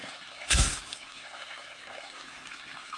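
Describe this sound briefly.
A shallow stream running over a stony bed.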